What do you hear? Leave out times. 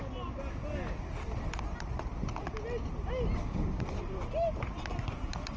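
Distant, overlapping shouts of young footballers and spectators calling across a pitch, with scattered sharp knocks of the ball being kicked.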